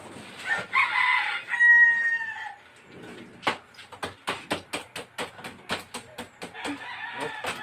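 A rooster crows once, a long call starting about a second in. From about four seconds, a knife chops at a bagged block of ice, giving sharp knocks about three to four times a second: the ice is being broken up to pack around a metal ice cream churn.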